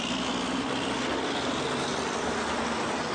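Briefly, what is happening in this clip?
City street traffic: cars and a truck running past, with a steady road noise.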